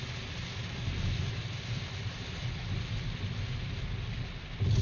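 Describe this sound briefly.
Steady low rumble of a car driving on a wet road, heard from inside the cabin, with heavy rain hissing on the windscreen and roof.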